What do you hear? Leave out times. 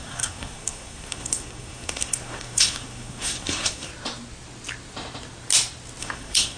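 Snow crab leg shells cracking and snapping as they are broken open and peeled by hand, in irregular sharp cracks with quieter crackling between.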